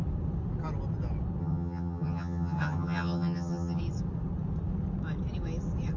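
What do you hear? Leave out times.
Steady low road and engine rumble inside the cabin of a moving car, with voices talking over it.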